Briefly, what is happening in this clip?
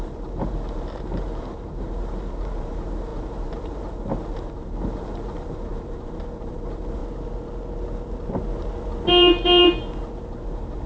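Car horn giving short toots.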